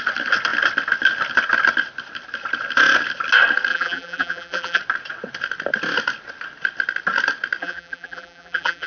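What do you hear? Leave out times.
Paintball markers firing.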